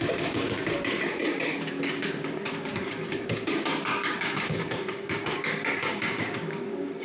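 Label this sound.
dog patting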